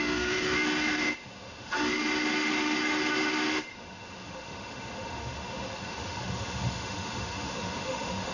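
Steam whistle of a Crown Metal Products 2 ft gauge 4-4-0 live-steam locomotive, sounding two blasts, the second longer, each a chord of several notes: the two-blast signal to proceed as the train sets off. After the whistle, a steady rushing sound from the running locomotive.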